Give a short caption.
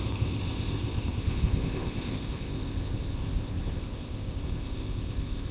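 Steady wind rushing over the microphone of a bike-mounted action camera, with tyres rumbling on a gravel road as the bicycle rolls along.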